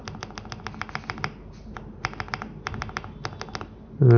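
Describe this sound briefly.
Typing on a Spark 67 65% mechanical keyboard fitted with Marshmallow switches: a fast, continuous run of keystrokes with a couple of brief pauses.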